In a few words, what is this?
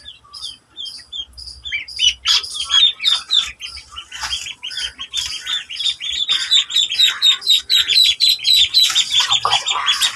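duckling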